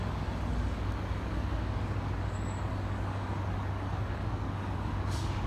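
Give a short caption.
City buses running in a busway.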